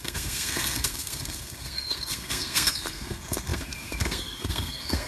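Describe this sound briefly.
Hoofbeats of a horse moving around a dirt pen.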